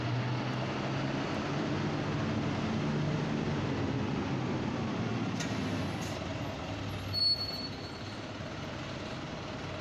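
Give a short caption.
Diesel city buses running as they pull through the terminal, a steady engine drone.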